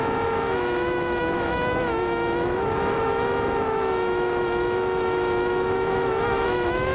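Switchblade 200 mini quadcopter in flight, heard from on board: its Emax MT1806 brushless motors and 5x3 Gemfan nylon props give a steady whine of two close pitches that drift up and down as the throttle changes.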